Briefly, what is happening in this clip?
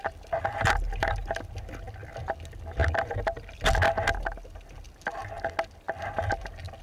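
Underwater: faint crackling with scattered light ticks.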